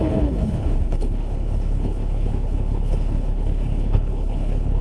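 Sherp's diesel engine droning heard from inside the cab while the vehicle drives over river ice. Its note steps down slightly about half a second in as the revs ease, then settles into a steady low rumble.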